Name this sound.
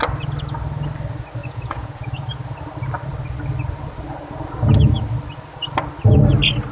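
chicken chicks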